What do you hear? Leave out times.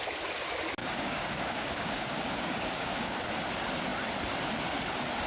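Flowing stream water running steadily.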